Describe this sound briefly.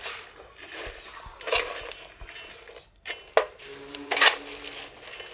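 Dry banana peels burning on an iron sheet, crackling and rustling irregularly, with a few sharp clicks.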